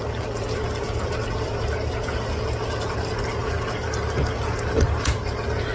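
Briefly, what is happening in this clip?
Squid and vegetable broth simmering in a wok, a steady liquid hiss and bubble.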